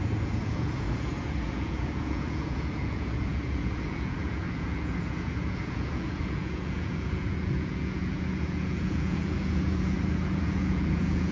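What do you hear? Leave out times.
Automatic tunnel car wash machinery running, with water spray hissing as the car passes through.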